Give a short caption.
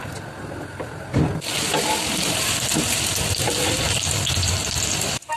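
Shami kababs frying in shallow oil on a flat griddle.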